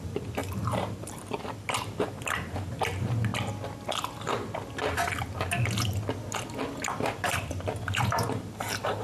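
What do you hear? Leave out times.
A person chewing and eating close to the microphone, with many quick, irregular clicks and smacks of the mouth.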